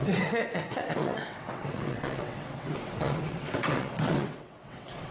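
Cardboard shipping box being torn open by hand: a series of short rips and crackles as the flaps and tape pull apart and the crumpled paper packing rustles, the sharpest rip about four seconds in.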